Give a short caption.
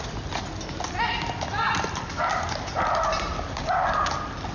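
Shod cavalry horses' hooves clopping on the paving as the horses walk.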